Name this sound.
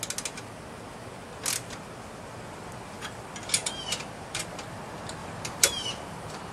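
ratchet wrench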